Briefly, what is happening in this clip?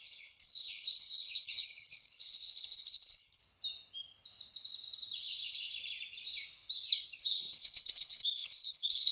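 Birds singing nearby.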